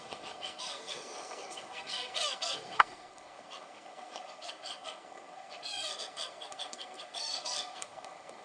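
Magellanic woodpeckers calling in short bouts of rapid, high-pitched notes every second or two, with one sharp knock about two and a half seconds in.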